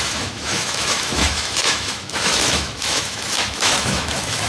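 Rustling and brushing handling noises, with sharper swishes about two seconds and about four seconds in.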